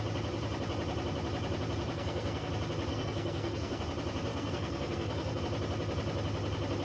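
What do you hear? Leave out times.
An engine aboard a fishing boat running steadily at an unchanging speed, a low even hum with no let-up.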